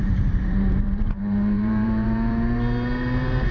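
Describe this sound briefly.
Mazda RX-7 FC's 13B two-rotor rotary engine heard from inside the cabin, pulling hard through the gears on track: the pitch climbs steadily under acceleration and drops abruptly at each gear change or lift, several times, over steady road and tyre rumble.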